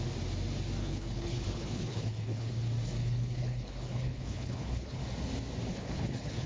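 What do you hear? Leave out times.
Street traffic.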